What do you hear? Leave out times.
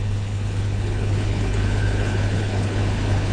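Steady hum of the self-cooking ramen station's machinery.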